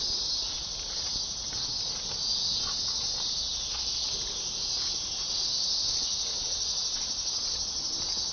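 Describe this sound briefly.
Steady, high-pitched trilling of insects, with faint footsteps on a paved path.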